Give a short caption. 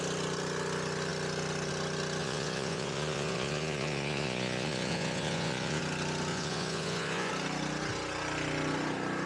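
Small gasoline engine of a portable pump running steadily while it pumps water out of a swamped boat.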